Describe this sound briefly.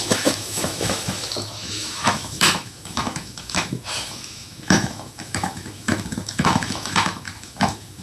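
Pitbull and miniature pinscher chewing and mouthing a red rubber toy: scattered soft bites and sharp clicks.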